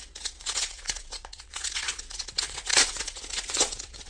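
Foil wrapper of a Magic: The Gathering booster pack crinkling as it is torn open by hand, a run of short crackles with the loudest about two and a half seconds in.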